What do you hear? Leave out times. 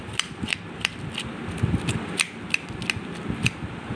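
A steel spoon scraping and gouging pineapple flesh out of the shell on a ceramic plate, with irregular sharp clicks and taps as the spoon knocks against the fruit and the plate.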